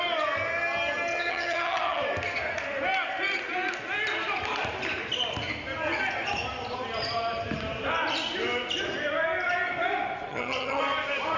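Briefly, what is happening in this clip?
Basketball scrimmage sound in a large gym: indistinct voices of players calling out, with a basketball bouncing on the hardwood in sharp knocks, all echoing in the hall.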